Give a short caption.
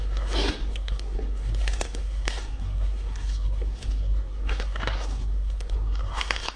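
Crisp batter of a Vietnamese fried banana fritter (bánh chuối chiên) crackling in several short bursts as it is handled and torn apart.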